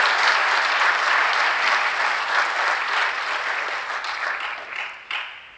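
Audience applauding, a dense steady clapping that fades away over the last second or two.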